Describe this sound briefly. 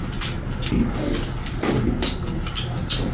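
Close-miked eating by hand: wet chewing and mouth clicks, and fingers squelching through curry-soaked rice and chicken.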